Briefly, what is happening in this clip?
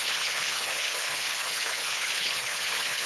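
Small waterfall with thin streams of water falling onto rocks and splashing into a pool, a steady hiss.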